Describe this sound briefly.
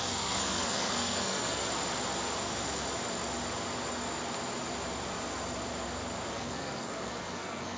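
Diesel locomotive of an NJ Transit train running steadily.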